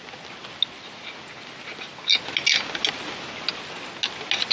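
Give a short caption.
Screwdriver clicking and tapping against the carburetor and engine metal among the hoses.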